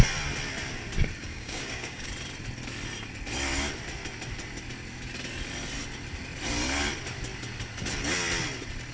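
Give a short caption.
Off-road motorbike engine running as it rides a bumpy dirt track, with wind rushing over the handlebar-mounted microphone.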